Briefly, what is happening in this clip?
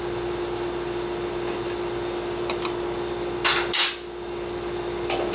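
Chopsticks clicking and tapping against small ceramic plates and a glass in scattered light clinks.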